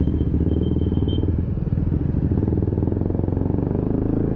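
Motorcycle engine running steadily while being ridden along the road, heard from the rider's own seat.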